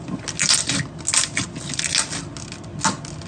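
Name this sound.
slime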